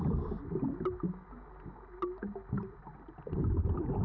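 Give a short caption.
Underwater noise of a scuba diver cleaning a fouled boat hull: gurgling regulator bubbles and scrubbing with scattered clicks.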